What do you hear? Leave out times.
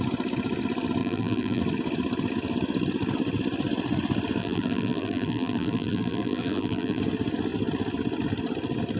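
Engine of a two-wheel power tiller working a flooded paddy field, running steadily without a break.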